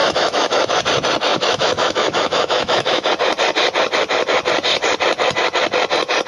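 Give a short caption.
Spirit box, a small handheld radio scanning rapidly through the frequencies.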